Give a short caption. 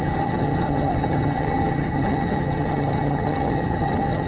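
Cabin noise of a McDonnell Douglas MD-83 moving along the runway on the ground: its rear-mounted Pratt & Whitney JT8D turbofans run steadily at low power, a low pulsing rumble under a steady whine.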